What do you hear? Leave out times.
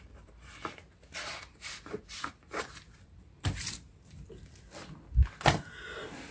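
Plastic card sleeves and binder pages being handled: scattered faint rustles and crinkles.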